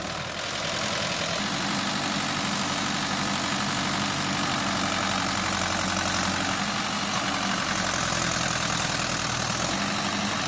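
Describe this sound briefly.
Diesel engine of a Swaraj farm tractor running steadily under load as it pulls a trolley of soil over heaps of earth.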